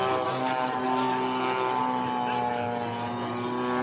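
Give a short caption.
Radio-controlled model airplane's spark-ignition engine and propeller running in flight.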